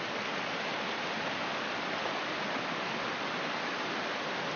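Steady rush of a fast-flowing mountain creek running over rocks in whitewater, an even, unbroken noise.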